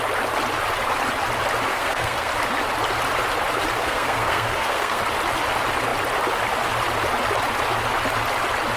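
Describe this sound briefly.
Mountain river flowing, a steady, even rush of water.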